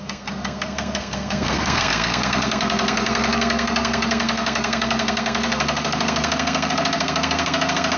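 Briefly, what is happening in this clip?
AMC Eagle engine running with a rapid knock, its revs rising and falling several times and dipping back toward idle between. The crankcase is loaded with thick oil additives to quiet the knock from a blown motor.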